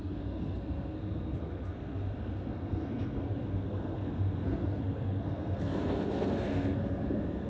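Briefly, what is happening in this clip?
Tram running along the street, heard from the driver's cab: steady low rumble of wheels on rails and running gear, slowly growing louder.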